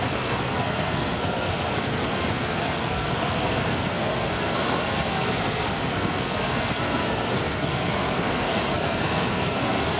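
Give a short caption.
Large river rapids rushing and churning over rock ledges, where the fast flow breaks into a hydraulic jump, a big standing wave of whitewater. The sound is a steady, unbroken rush of water.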